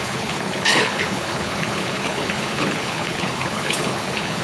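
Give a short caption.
Udon broth at a rolling boil in a foil aluminium pan over a portable gas burner: steady bubbling with fine crackles throughout.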